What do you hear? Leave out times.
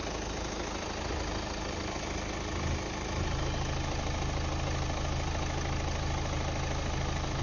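Hyundai Tucson ix35's CRDi 16V common-rail diesel engine idling steadily, heard up close in the open engine bay.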